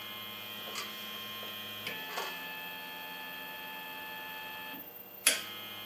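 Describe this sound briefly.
Prototype ventilator's stepper motor and timing-belt drive running three breath cycles in trigger mode, each set off by a breath drawn on the patient hose. Each cycle opens with a sharp click.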